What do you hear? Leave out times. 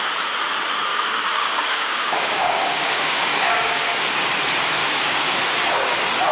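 Wooden-slat dog treadmills running steadily under running dogs, a dense continuous rush of noise, with faint crowd voices in the background.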